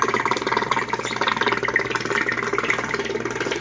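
Aquarium air pump that feeds the whole fish room's air stones, running with a steady buzzing strange noise.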